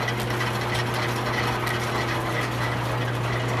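Overhead line shaft turning, with its flat belts and pulleys running: a steady low hum with a faint thin whine above it.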